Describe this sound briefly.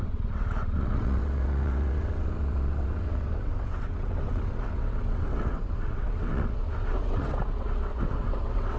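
A BMW R 1250 GS's boxer-twin engine running while the motorcycle is ridden on a dirt road, the revs rising and falling with the throttle, under a steady rush of wind noise.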